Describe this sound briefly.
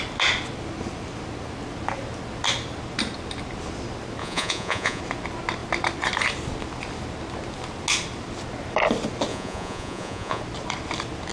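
Scattered sharp plastic clicks and clacks from handling a handheld GPS unit.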